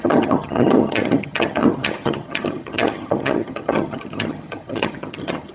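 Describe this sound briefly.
Socket ratchet with a 7/32 Allen socket clicking in short irregular runs as a ladder-rack clamp bolt is tightened, with light metal taps between.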